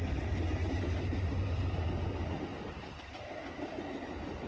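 Passing Amtrak passenger train: a deep diesel rumble from the departing GE Genesis locomotives fades out about two and a half seconds in, leaving the quieter noise of double-deck Superliner cars rolling past on the rails.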